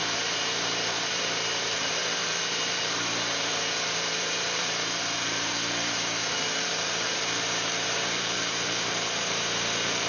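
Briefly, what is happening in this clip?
Small off-road vehicle engine running steadily at a constant speed, with no change in pitch or level.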